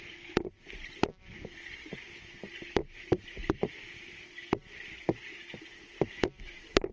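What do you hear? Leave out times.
Swimming pool heard from underwater: a steady hum with frequent, irregular clicks and thumps from swimmers' strokes and kicks carried through the water.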